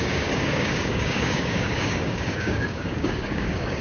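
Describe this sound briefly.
Freight train of tank cars and boxcars rolling past: a steady rumble of steel wheels with clickety-clack over the rail joints, and a couple of brief high squeals.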